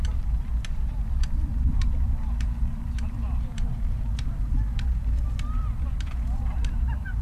At a distance
A rare event, the foreground is silent and from across a distance, from the periphery, the sounds travel over to me...very clear echoes can be heard criss-crossing the auditorium.